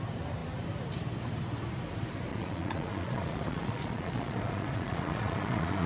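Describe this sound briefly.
Insects chirring steadily in high, pulsing tones. A motor vehicle passes by.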